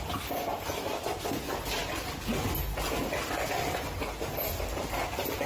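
Several dogs eating dry kibble scattered on a laminate floor: irregular crunching of the kibble mixed with claws clicking and tapping on the floor as they move about.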